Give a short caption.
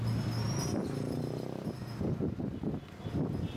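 Vehicle engine and road noise heard from a moving vehicle in traffic.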